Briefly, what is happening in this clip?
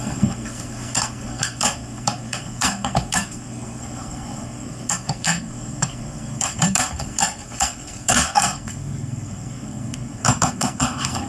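Irregular sharp plastic clicks and taps, some in quick runs, from a hippo dentist toy game as its plastic teeth and jaw are poked and pressed with a thin plastic stick.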